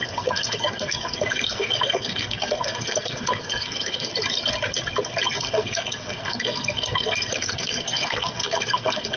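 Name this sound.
aquarium water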